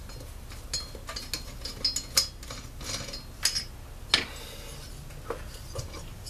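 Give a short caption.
Small metal clinks, taps and scrapes of hand tools on the Stihl SR 420's two-stroke engine during teardown, as the cylinder is worked loose from the crankcase. The clicks come irregularly.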